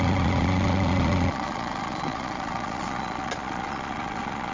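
GAZ Sobol 4x4 van's engine idling steadily, loud and close for about the first second and a half, then suddenly quieter and more distant. A single faint click comes about three and a half seconds in.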